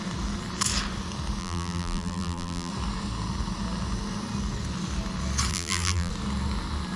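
Steady low mechanical hum, with two short hissing noises, about a second in and again around six seconds.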